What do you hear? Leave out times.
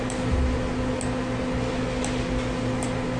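Computer mouse clicking: about ten short, sharp clicks at uneven intervals, over a steady low electrical hum.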